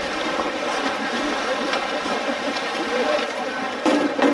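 Steady pool ambience from a water polo game: water noise and a murmur of distant voices, broken about four seconds in by two sharp, loud sounds close together.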